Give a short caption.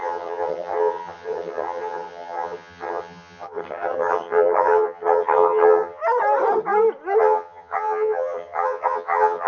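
Pack of lion hounds baying at a tree where they have a mountain lion treed: many overlapping barks and bawls.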